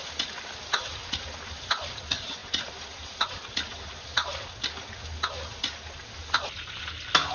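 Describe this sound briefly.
Eggplant pieces deep-frying in hot oil in a wok.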